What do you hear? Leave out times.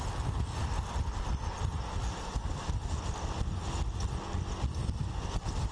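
Wind buffeting the microphone of a chest-mounted camera on a moving Citycom maxi-scooter, a steady low rumble, with the scooter's engine and road and traffic noise underneath. A faint hum comes and goes a few times.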